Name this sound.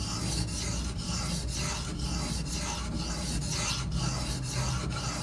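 knife sharpening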